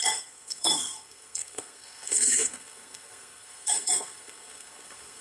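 Tableware sounds at a meal: a few sharp clinks of utensils against ceramic bowls and glasses, a pair of them close together about three and a half seconds in, and one longer noisy sound about two seconds in.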